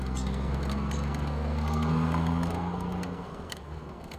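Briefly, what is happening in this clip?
Riding an electric hire bike along a cycle path: low wind rumble on the helmet-mounted camera's microphone and a steady light rattle of clicks.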